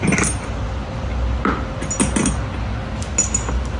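Small metal leather-tooling tools clinking and tapping against a hard work surface as they are handled, a few scattered light clicks, the sharpest about one and a half seconds in.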